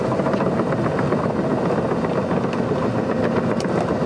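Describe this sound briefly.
Volvo EC250E crawler excavator running with a steady engine drone.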